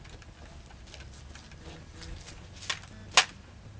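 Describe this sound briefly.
Drill rifle being caught and handled while it is spun and tossed.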